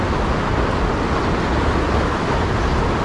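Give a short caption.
Car driving over cobblestones: a steady, loud rumble of tyres and engine.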